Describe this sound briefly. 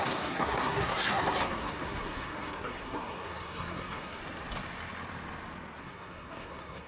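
Narrow-gauge steam locomotive passing with a short freight train: the train noise swells as it approaches.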